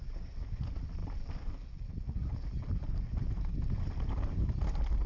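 Wind buffeting the microphone of an action camera on a mountain bike riding a dirt singletrack, with a constant low rumble and irregular knocks and rattles as the bike rolls over the rough trail.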